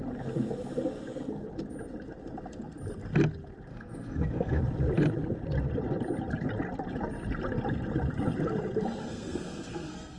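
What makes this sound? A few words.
scuba breathing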